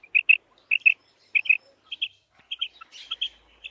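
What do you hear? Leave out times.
Female quail (batair) calling.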